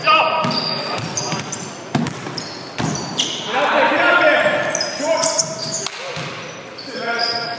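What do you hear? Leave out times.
Basketball game on a hardwood gym floor: the ball bouncing as it is dribbled and passed, sneakers squeaking, and players shouting, all echoing in a large gym.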